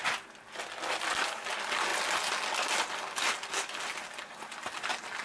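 Clear plastic bag crinkling and rustling in irregular bursts as yarn cakes are handled and pulled out of it.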